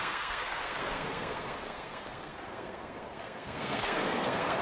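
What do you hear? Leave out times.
Sea waves washing in: a long swell that slowly ebbs away.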